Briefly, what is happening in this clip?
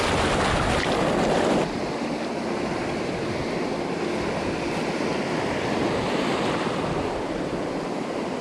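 Ocean surf washing and breaking around a wader's legs, with wind buffeting the microphone.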